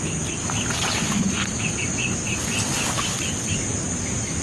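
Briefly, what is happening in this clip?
Insects chirring in a steady high-pitched drone.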